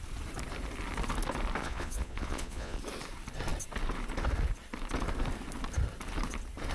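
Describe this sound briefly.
Mountain bike descending rough dirt singletrack: a steady low rumble of tyres and air on the move, broken by frequent sharp knocks and rattles as the bike hits roots and rocks.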